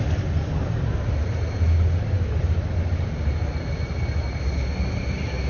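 City street traffic: a steady low rumble of passing motor vehicles. A high, steady whine joins about two and a half seconds in and holds.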